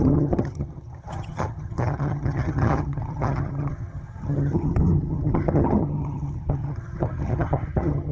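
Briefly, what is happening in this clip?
Paintball markers firing rapid strings of shots.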